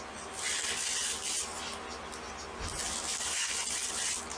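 Dry cotton swab rubbing old thermal paste off a laptop chip die: faint scratchy rubbing in two short spells, about a second each, the second one louder.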